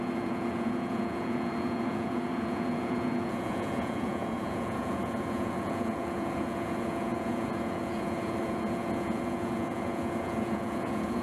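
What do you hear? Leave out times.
A steady engine running, a constant hum over a noisy rush.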